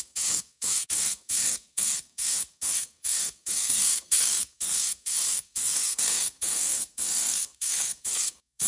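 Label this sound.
spray gun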